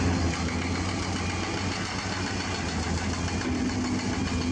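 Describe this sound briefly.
Diesel engines of heavy earthmoving machines running steadily under work. A backup alarm beeps in a steady repeating pattern at several points.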